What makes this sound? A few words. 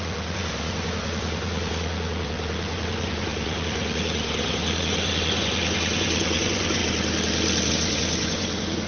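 motorboat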